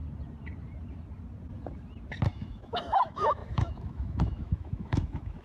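A basketball bouncing on a hard outdoor court: about five dribbles, starting about two seconds in, at an uneven pace. A short high squeal cuts in among the first bounces.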